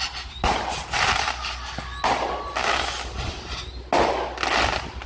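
Small consumer aerial fireworks going off: three sharp bangs a second and a half to two seconds apart, each followed by a crackling hiss as the gold sparks burst and burn out.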